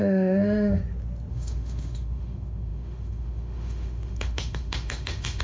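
Sphynx cat giving a long, wavering, complaining meow that ends about half a second in. Near the end comes a quick run of about ten sharp clicks.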